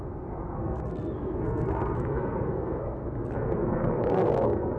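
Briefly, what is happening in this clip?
A pair of low-flying fighter jets passing overhead.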